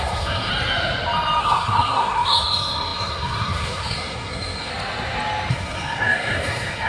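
Basketball bouncing on a hardwood gym court, with sneakers squeaking on the floor in several short high squeals and voices in the echoing hall.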